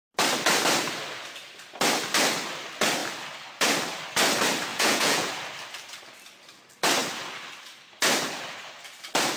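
Recorded rifle shots, about a dozen irregularly spaced single shots, each with a short echoing tail, played as a range's background gunfire. Near the end a steady, high whistle blast starts: the signal that the firing series is over.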